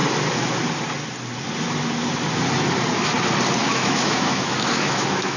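Jeep Wrangler TJ's 4.0-litre inline-six running under light throttle as it drives slowly forward across soft, muddy grass, with a few light clicks over the engine from about halfway through.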